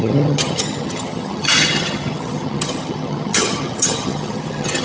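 A few sharp metal clicks and clinks, spread out and the loudest about one and a half seconds in, from a T-handle wrench with a 13 mm socket and extension being set onto and turning the bolts of an engine block stiffener plate.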